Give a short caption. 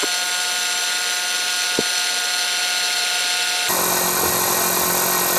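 Celestron telescope clock-drive motor running fast with a steady hum, as it does at power-up before its optical-encoder feedback brings it down to the correct rate.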